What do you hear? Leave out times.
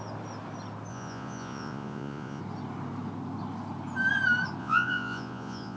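A dog whining in short, high-pitched squeaks, in clusters of several calls at a time, over a steady low outdoor background noise.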